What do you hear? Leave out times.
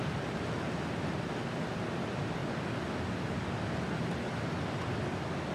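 Rocky mountain river rushing over boulders and rapids, a loud, steady roar of white water.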